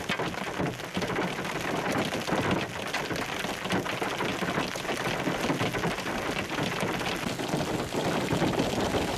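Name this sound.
hail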